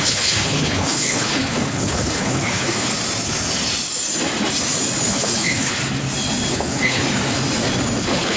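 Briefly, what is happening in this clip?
Double-stack intermodal freight train's well cars rolling past close by: a steady rumble of steel wheels on rail with repeated clacks over the joints and brief high wheel squeals.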